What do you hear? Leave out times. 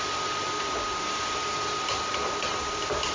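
Wooden spatula knocking against a wok as mushrooms are stirred and tossed, about ten irregular clicks, over a steady frying sizzle. A faint steady high tone runs underneath.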